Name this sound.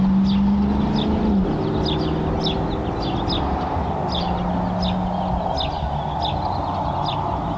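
bird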